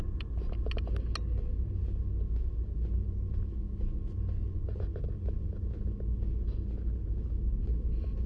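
Steady low rumble of wind on the camera microphone over a faint constant hum, with a few sharp clicks of footsteps in the first second and a half and a few fainter ones about five seconds in.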